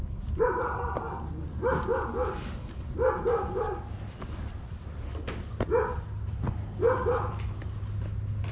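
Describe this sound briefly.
A dog barking in short runs of two or three barks, on and off throughout.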